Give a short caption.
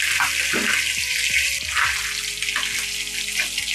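Sardines shallow-frying in hot oil on a cast-iron griddle: a steady sizzle.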